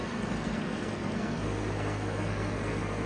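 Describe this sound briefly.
Wood-Mizer band sawmill machinery running with a steady mechanical noise.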